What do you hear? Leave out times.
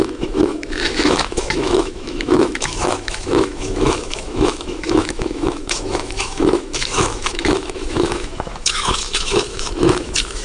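Close-up crunching and chewing of a frozen purple sweet-ice slab.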